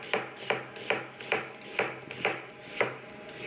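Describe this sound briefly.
Chef's knife slicing red onion on a wooden cutting board.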